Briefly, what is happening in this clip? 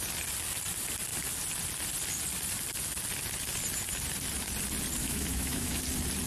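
Rain falling steadily into a puddle and onto a wet gravel path: a fine hissing patter with now and then a single louder drop.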